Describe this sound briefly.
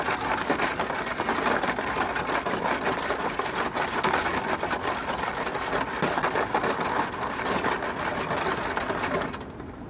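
A group of performers making a dense crackling of small snaps and cracks by hand.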